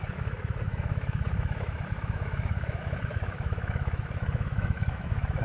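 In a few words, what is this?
wood lathe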